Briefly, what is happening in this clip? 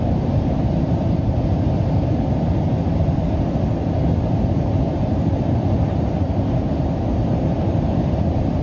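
Steady low rumble of a Boeing 767-375ER's jet engines and rushing air, heard inside the cabin beside the wing during the climb after takeoff.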